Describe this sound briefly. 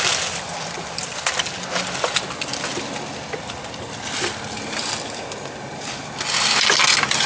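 Crunching and rustling of dry leaves and debris underfoot, in a few louder bursts with quieter stretches and scattered small crackles between.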